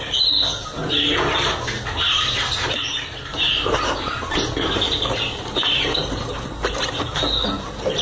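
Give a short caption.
Gouldian finches giving short, repeated chirping calls, mixed with rustling and light knocks of birds moving about the cage.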